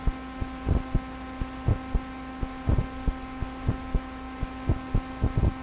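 Steady electrical hum and buzz from the recording chain, with soft low thumps about three times a second, unevenly spaced.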